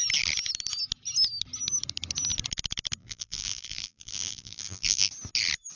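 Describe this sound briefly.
Swiftlet call recording (suara panggil walet): rapid, high-pitched chirping and twittering of edible-nest swiftlets, chopped into quick stuttering pulses. It is a lure track, played loud through an amplifier and speakers to draw swiftlets into a nesting house.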